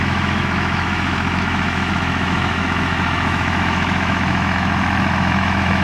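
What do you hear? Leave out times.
Universal 445 DT tractor's three-cylinder diesel engine running steadily under working load as it pulls a boom sprayer.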